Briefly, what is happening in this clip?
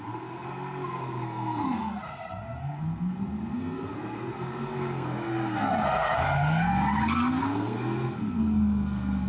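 Pickup truck doing donuts: the engine revs rise and fall in three long sweeps.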